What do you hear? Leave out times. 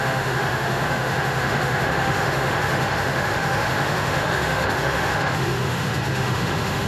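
Skoda 706RT straight-six diesel of a 1977 Jelcz 272MEX bus running as the bus drives, heard from inside the bus.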